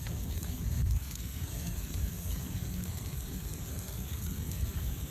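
Steady hiss of rain falling around a burning wood bonfire, with faint crackles from the fire and a low rumble. A brief bump comes about a second in.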